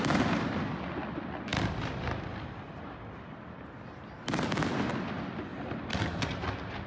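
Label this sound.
fireworks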